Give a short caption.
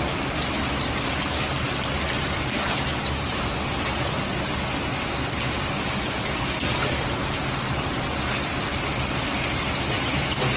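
Chicken karaage deep-frying in a large wok of hot oil: a steady, dense sizzle and crackle of bubbling oil, with a steady low hum underneath and a few sharp clicks.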